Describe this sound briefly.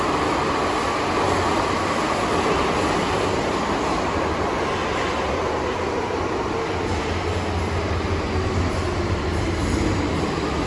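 MTR M-Train electric multiple unit running in a tunnel, heard from inside the passenger cabin.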